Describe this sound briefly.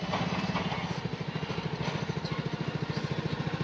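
An engine idling with a rapid, even chugging.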